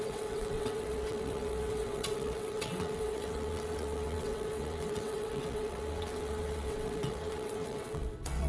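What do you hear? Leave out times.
Sardine fritters frying in hot oil in a pan, with a steady sizzle. A constant hum and whine come from the induction cooktop, and a few light clicks of the spatula and tongs against the pan.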